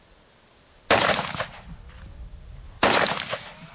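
Two single rifle shots from a North Korean Type 68, an AKM-pattern 7.62×39mm rifle fitted with a plain muzzle nut instead of a slant brake. The shots come about two seconds apart, and each is followed by a short echo that dies away.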